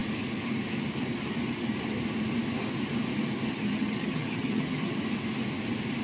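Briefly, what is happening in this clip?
Horizontal band sawmill running, its band blade cutting lengthwise through a large log with a steady hum and hiss.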